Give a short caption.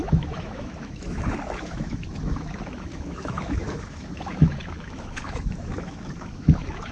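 Kayak paddle strokes.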